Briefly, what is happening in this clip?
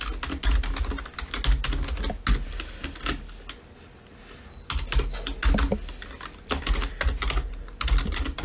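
Typing on a computer keyboard: irregular runs of keystroke clicks.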